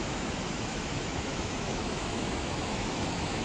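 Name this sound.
river rapids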